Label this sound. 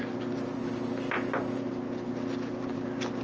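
metal mould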